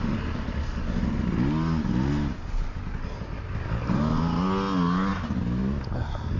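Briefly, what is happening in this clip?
Dirt bike engines running at low revs, with the engine note swelling and falling briefly a few times.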